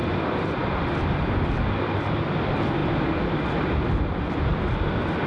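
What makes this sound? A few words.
jet airliner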